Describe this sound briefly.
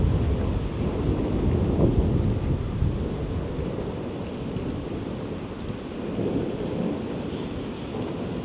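Thunderstorm: rolling thunder over steady rain.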